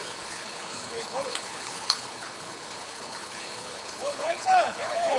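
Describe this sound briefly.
Distant voices of players calling out across an outdoor field over a steady background haze.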